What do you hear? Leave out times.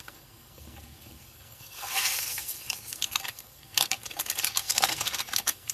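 Bursts of crackling and splashing, about four of them, as dry instant noodle blocks go into a pan of simmering sauce.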